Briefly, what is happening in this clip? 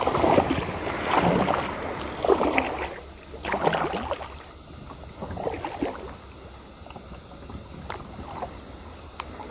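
Kayak paddle strokes splashing and dripping in calm water, with the hull swishing through lily pads and pickerelweed.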